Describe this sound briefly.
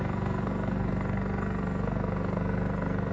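Beko front-loading washing machine on its 1600 rpm spin, making a loud steady racket that the owner puts down to a loose concrete counterweight.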